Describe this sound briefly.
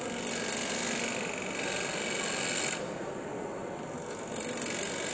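Gouge cutting a wooden blank spinning on a wood lathe: a hissing scrape of the tool on the wood in three passes, the first short and loudest.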